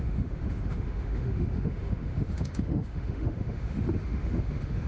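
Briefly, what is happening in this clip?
Wind buffeting the microphone as a steady, gusty low rumble, with a few faint cracks and clicks from crab shell being pulled apart and chewed.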